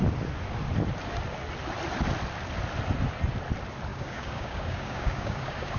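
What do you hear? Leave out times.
Wind buffeting the microphone: a steady rushing noise with irregular low gusty rumbles.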